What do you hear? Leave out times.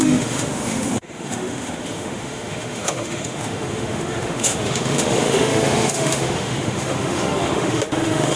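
Street traffic noise, a steady mix of passing motorbikes and cars, with a few sharp knocks scattered through it.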